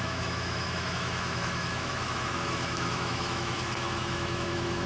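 A steady low mechanical hum with a light hiss, with one faint click about four seconds in.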